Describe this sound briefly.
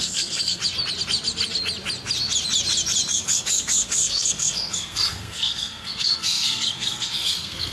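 Hungry hand-reared finch chicks giving rapid, high-pitched begging chirps as they are fed from a syringe.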